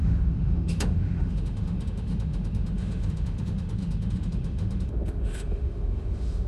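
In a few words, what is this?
clothes hanger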